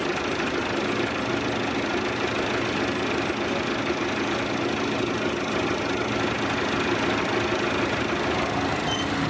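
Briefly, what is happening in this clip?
Diesel machinery engines running.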